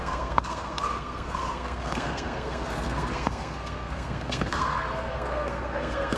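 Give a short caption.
Pickleball paddles striking a hard plastic pickleball, with the ball bouncing on the court: sharp pops scattered irregularly throughout, over a steady murmur of voices.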